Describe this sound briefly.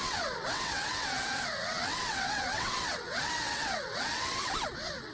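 GEPRC Cinelog 35 cinewhoop's brushless motors and ducted propellers whining loudly, heard from on board, the pitch swooping up and down continually as the throttle changes.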